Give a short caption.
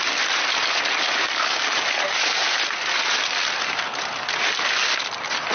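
Thin plastic carrier bags rustling and crinkling continuously as hands rummage inside them and lift them, a dense crackle of many small clicks.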